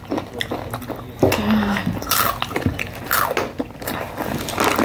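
Takis rolled tortilla chips being bitten and chewed, with scattered short crunches.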